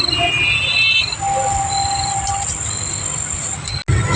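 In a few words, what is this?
cricket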